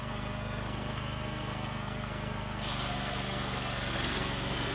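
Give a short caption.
The 14 hp Kohler engine of a Range-Road RR20T-4 firewood processor running steadily.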